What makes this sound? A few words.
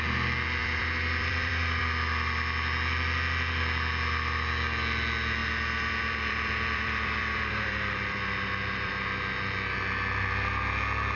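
paramotor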